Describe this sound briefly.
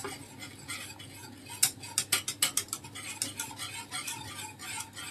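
A wire whisk beating a thick chocolate ganache in a metal pot, the wires scraping and clicking rapidly against the pot's sides and bottom.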